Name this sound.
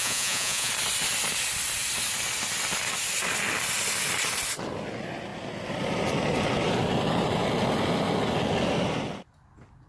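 cutting torch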